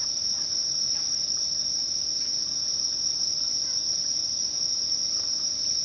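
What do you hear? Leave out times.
Steady, high-pitched chorus of night-singing insects on a late-summer evening.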